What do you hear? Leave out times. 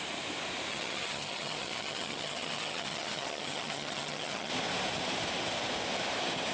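Weco Bugano Vulkan 'Pink Stars' firework fountain (a 250 g ground fountain) burning, spraying a column of sparks with a steady rushing hiss.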